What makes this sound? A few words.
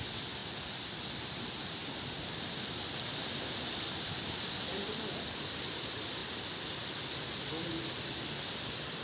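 rain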